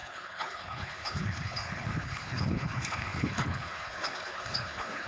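Dona paper-bowl making machine running under its 1 HP electric motor, the press dies stamping out bowls with repeated low pulses about every half second to second, over a steady mechanical hum with occasional sharp clicks.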